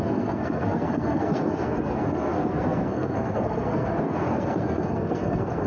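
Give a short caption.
Steam train running on the Isle of Man Railway's narrow-gauge track.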